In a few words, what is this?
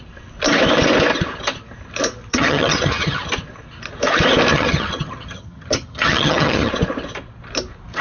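lawn mower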